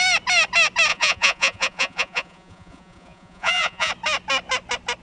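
Hand-blown waterfowl call worked in two runs of rapid notes, each starting loud and drawn out, then quickening and fading: calling to birds swinging toward the decoys.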